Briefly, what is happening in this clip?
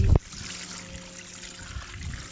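A 3D-printed centrifugal water pump, driven by a drill motor, runs with water churning and splashing.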